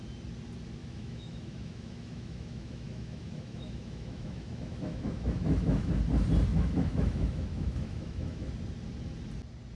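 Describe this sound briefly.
Metra Nippon Sharyo bi-level commuter coach riding along, heard from inside the car: a steady rumble with a low hum.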